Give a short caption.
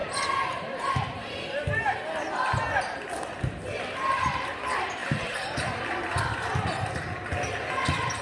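A basketball being dribbled on a hardwood gym floor, with players' footsteps, over the constant chatter of a seated crowd in a large gym.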